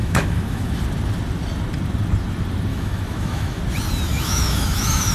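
Steady, fluctuating low rumble of wind on the microphone. A single sharp click comes about half a second in, and in the last two seconds a run of high whistling glides rises and falls several times.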